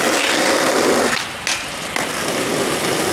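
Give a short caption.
Skateboard wheels rolling on asphalt and concrete, broken by about nine sharp clacks of the board popping and landing tricks.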